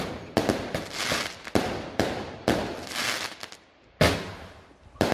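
Multi-shot firework cake firing a rapid barrage of sharp bangs, about two a second, each burst trailing a crackling hiss. The firing pauses briefly about three and a half seconds in, then resumes with a quick pair of bangs near the end.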